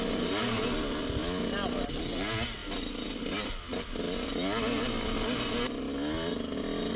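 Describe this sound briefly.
Dirt bike engine running as the bike is ridden, its pitch repeatedly rising and falling as the throttle is opened and closed.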